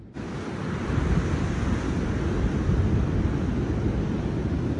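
Strong wind buffeting the microphone, a heavy uneven rumble with a steady hiss, mixed with ocean surf breaking on the rocks below; it starts abruptly a moment in.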